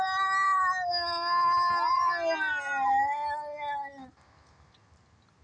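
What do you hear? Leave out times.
Domestic cats yowling in a fight.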